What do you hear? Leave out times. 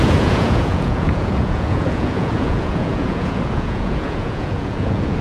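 Surf breaking and washing against the boulders of a rock jetty, with wind buffeting the microphone.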